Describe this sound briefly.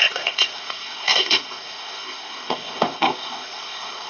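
Vintage Kockums enamel kettle set down on the metal grate of a Coleman 425C two-burner camp stove: a few metal clinks and knocks in three small clusters.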